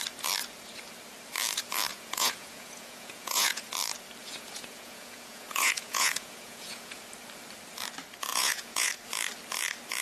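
Thumb strumming the teeth of a plastic comb: short raspy zips in twos and threes with pauses, then a quicker run of six near the end.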